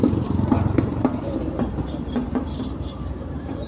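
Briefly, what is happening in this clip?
Low rumble of street traffic with light knocks and clatter as items are set into a scooter's plastic top box.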